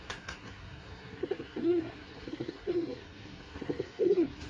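Domestic pigeon cooing three times, each a short rolling burr that runs into a low coo gliding up and down.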